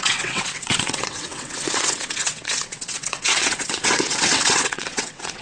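Foil wrapper of a Panini Ekstraklasa 15/16 trading-card packet crinkling irregularly as it is handled and torn open by hand.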